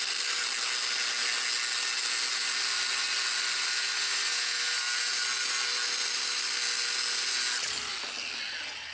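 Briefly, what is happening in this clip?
A few light clicks.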